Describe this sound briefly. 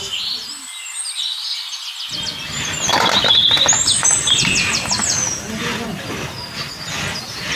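Birds chirping and trilling.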